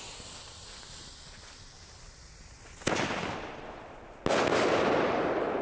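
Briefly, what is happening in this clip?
A 25 mm firework battery (Pyro Moravia Halloween skeleton cake) firing.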